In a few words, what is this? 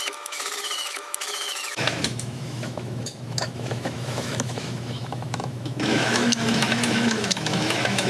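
sewing machine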